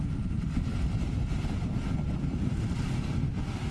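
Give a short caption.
Small crawler rice combine harvester running steadily as it cuts rice, its engine droning throughout.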